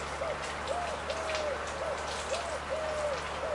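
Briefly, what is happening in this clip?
A bird calling steadily.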